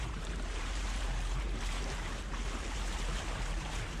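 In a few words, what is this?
bow wave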